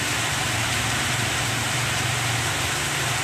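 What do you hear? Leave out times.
Heavy rain falling steadily on banana leaves and the surroundings, an even hiss.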